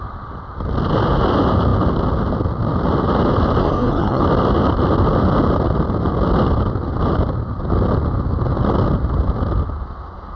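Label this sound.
road noise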